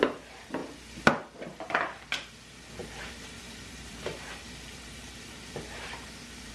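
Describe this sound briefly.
Kitchen food preparation: a knife knocking on a cutting board as vegetables are cut, and plastic food containers and lids being handled and set down, in irregular clusters of knocks over a steady hiss.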